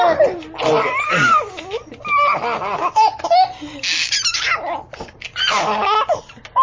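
Baby laughing in a string of short, high-pitched bursts with brief breaths between them.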